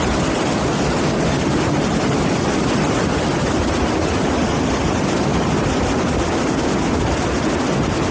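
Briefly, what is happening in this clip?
Rough sea surf breaking and washing up a beach, a steady rush of water noise.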